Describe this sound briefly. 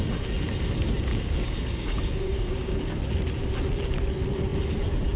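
Mountain bike on the move: its rear freehub ratchet clicks in a fast buzz while the rider coasts, over steady rattle and tyre noise.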